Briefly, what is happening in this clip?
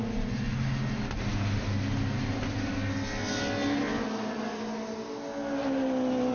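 WTCC touring-car engines running hard on a race circuit: several cars rev up through the gears and pass, their pitch falling as they go by, over the steady note of another engine.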